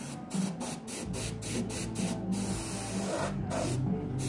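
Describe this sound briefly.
Airbrush hissing as it sprays paint, the air cutting on and off in many short bursts as the trigger is pressed and released.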